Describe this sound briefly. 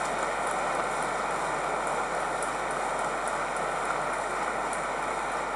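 Congregation applauding.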